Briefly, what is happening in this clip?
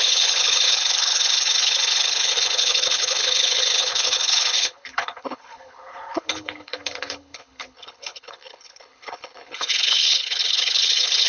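Hand file rasping across the steel of a clamped chisel in long, steady strokes.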